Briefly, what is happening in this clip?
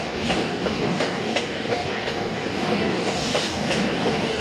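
JR West 227 series 'Red Wing' electric multiple unit running past, a continuous rumble with the wheels clicking over rail joints in a clickety-clack throughout, along with a steady hum.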